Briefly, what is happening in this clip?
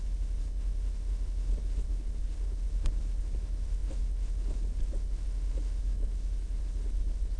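Loud, steady low electrical hum, like a mains or ground-loop buzz on the audio line, with faint clicks scattered through it.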